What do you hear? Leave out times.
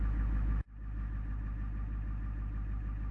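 Ambulance engine idling steadily, in two takes.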